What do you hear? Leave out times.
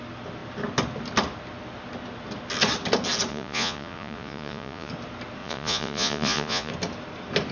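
Irregular clicks, taps and short scrapes of needle-nose pliers and metal latch rods being clipped into the plastic parts of a pickup tailgate latch mechanism, over a steady low hum.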